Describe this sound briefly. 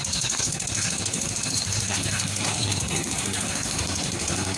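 Bicycle freewheel hub ticking rapidly and steadily as the bike coasts.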